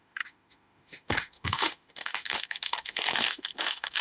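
Foil trading-card pack crinkling in the hands as it is opened, starting about a second in as a dense, irregular crackle.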